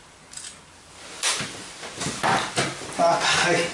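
Two sharp knocks about a second apart, the first about one and a half seconds in, the second louder, with a short spoken word near the end.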